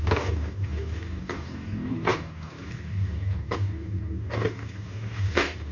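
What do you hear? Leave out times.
Black plastic bubble-wrap mailer and packing tape crinkling and tearing as they are slit with a folding knife and pulled open by hand.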